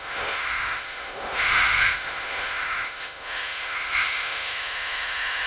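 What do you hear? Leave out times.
Aztek A470 airbrush hissing as it sprays weathering paint onto an HO model boxcar, the air flickering as the trigger is worked.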